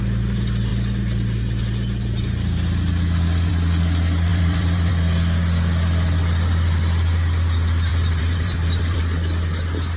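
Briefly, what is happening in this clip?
Tractor diesel engines, a John Deere 6820 and a Case Maxxum 110, running steadily under load while pulling grain drills.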